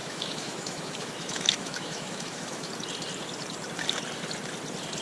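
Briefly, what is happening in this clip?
Water trickling steadily over the rocks of a small backyard pond waterfall, with a few faint splashes from an indigo bunting bathing in the shallows.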